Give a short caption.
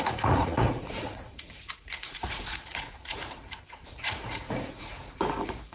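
Light metallic clicks, taps and scrapes of an Allen key working loosened chainring bolts out of an aluminium Stronglight crankset.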